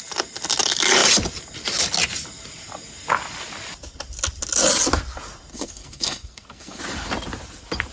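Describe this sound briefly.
Fabric cover of a roll-up vehicle awning being opened on a roof rack: short bursts of zipping, ripping and scraping as the bag is unzipped and its Velcro straps are pulled apart.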